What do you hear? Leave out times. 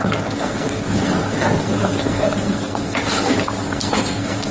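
Metal ladle stirring a thick curry of mutton, dal and vegetables in a steel pot, with a few sharp clinks of the ladle against the pot. A steady low hum runs underneath.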